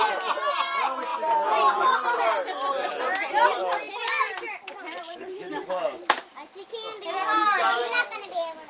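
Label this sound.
children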